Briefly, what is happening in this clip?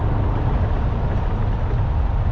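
Steady city road traffic: a continuous low rumble of engines and tyres from cars, trucks and buses.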